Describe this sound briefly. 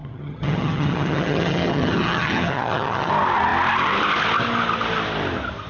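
Mercedes-AMG twin-turbo V8 cars accelerating hard, their engine notes rising and dropping through gear changes in several separate runs. In the later part a long tyre squeal sits over the engine as an AMG E63 saloon drifts.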